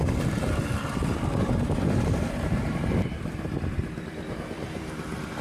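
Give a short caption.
Small trials motorcycle engine running at low revs, with short blips of the throttle that rise and fall in pitch as the bike is ridden slowly over obstacles.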